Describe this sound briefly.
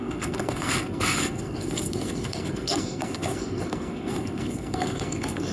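Light clicks, taps and short rustles of a small cardboard box being handled and turned over in the hands.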